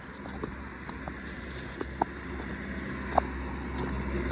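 Footsteps on a dirt roadside, a few scattered crunches and clicks over a steady low rumble.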